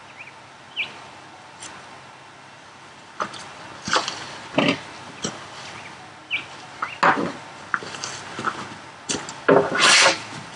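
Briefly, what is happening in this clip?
Hand plane taking shavings off the face of a wooden workbench apron to flatten marked high spots.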